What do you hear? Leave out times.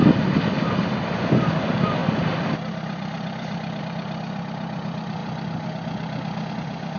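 Farm tractor engine running with a steady low hum.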